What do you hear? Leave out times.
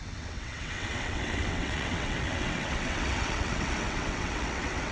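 Wind and surf noise: a steady rushing hiss over a low rumble.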